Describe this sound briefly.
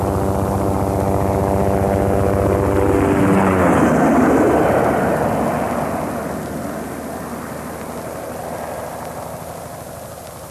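An aircraft flying past.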